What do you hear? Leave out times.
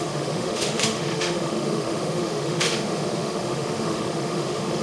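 Steady room hum and hiss, fan-like, with a few short soft ticks.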